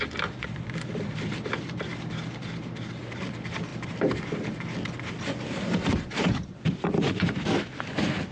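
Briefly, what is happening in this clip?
Irregular knocks, clinks and scrapes of hand work on a pickup's front suspension, as the strut assembly is shifted into its mount and its top-mount nuts are started by hand. A steady low hum runs underneath.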